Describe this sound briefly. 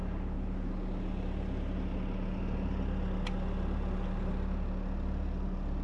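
Bobcat skid-steer loader's diesel engine running at a steady speed, with a few faint clicks over it.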